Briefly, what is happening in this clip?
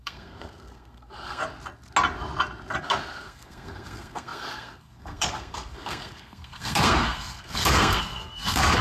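Sledgehammer blows on a hammer wrench fitted to an OTC hub puller's centre screw, steel on steel with a short ring after each hit. Fainter knocks come first.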